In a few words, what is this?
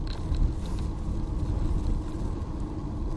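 cycling wind noise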